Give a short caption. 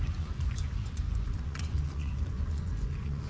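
A steady low rumble.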